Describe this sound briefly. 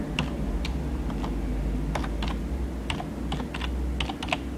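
Typing.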